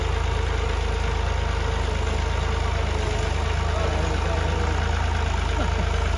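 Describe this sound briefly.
Massey Ferguson 260 tractor's three-cylinder diesel engine running steadily under load while it pulls a spring-tine cultivator through ploughed soil.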